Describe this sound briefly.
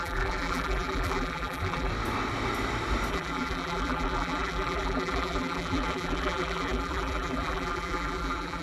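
Riding noise on a Honda CBR250R at steady cruising speed: wind rushing over the microphone.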